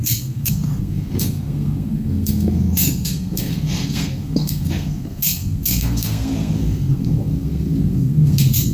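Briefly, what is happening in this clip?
Barber's scissors snipping through a child's hair: a dozen or so crisp, irregular snips, some in quick pairs, over a low steady background hum.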